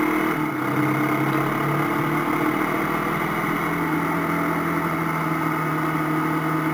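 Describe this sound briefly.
AKT TT 250 Adventour motorcycle's single-cylinder engine under way. The engine note climbs and drops again and again through the gears.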